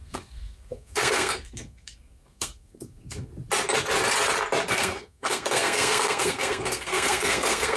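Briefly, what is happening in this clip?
Loose Lego bricks clattering and rattling in a plastic storage tub as hands sift through them for pieces, in several bouts.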